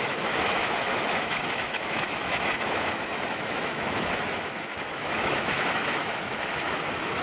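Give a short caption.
Strong gusty wind rushing and buffeting the microphone, a loud steady roar that swells and eases gust by gust.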